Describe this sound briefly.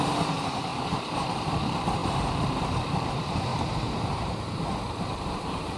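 Motorcycle running along the road, its engine and road noise rising and easing.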